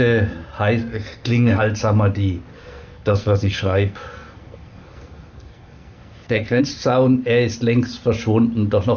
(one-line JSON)
{"title": "billmuthausen - im freien", "date": "2009-08-18 16:47:00", "description": "Produktion: Deutschlandradio Kultur/Norddeutscher Rundfunk 2009", "latitude": "50.29", "longitude": "10.79", "altitude": "288", "timezone": "Europe/Berlin"}